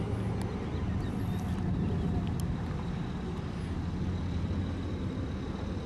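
A car driving at a steady speed, its engine and tyres making a continuous low rumble, with a couple of faint clicks.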